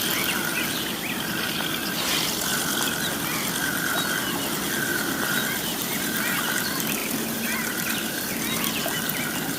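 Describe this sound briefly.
Outdoor lakeshore ambience.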